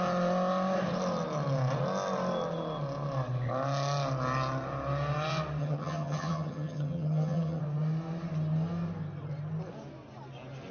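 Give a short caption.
Rally car engine approaching and passing at speed, its pitch rising and falling as it is revved through the gears.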